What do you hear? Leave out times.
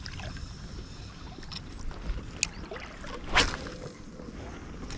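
Steady low rumble of moving river water and wind.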